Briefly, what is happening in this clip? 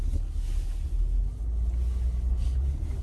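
Hyundai Veracruz SUV driving slowly, heard from inside the cabin as a steady low engine and road rumble.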